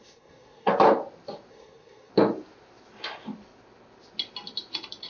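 Gloved hands handling and fitting a small part into an airgun's receiver housing: two louder brief handling knocks, a few softer ones, then a quick run of light clicks near the end.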